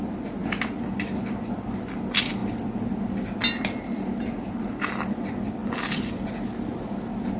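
A cut lime squeezed by hand over a steel bowl: faint squishing with a few small, scattered clicks, over a low steady hum.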